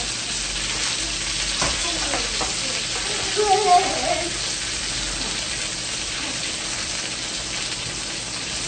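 Chicken breast strips sizzling in hot oil in a frying pan, a steady hiss. A couple of light clicks come about one and a half seconds in, and a brief louder pitched sound near three and a half seconds in.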